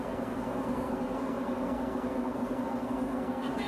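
Steady shop ambience: a low drone with a few held tones under faint, indistinct background voices.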